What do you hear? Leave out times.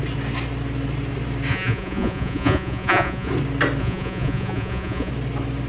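Hand tools clicking and knocking on metal as the cowl hood's bolts are tightened, over a steady low hum.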